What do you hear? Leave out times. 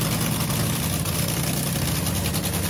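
Ford 427 SOHC 'Cammer' V8 in a dragster running at a steady idle.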